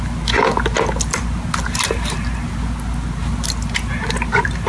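Pembroke Welsh Corgi puppy splashing and biting at the water in her water bowl: irregular small splashes and clicks, the loudest about half a second to a second in.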